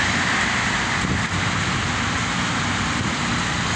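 Steady road traffic noise from passing cars.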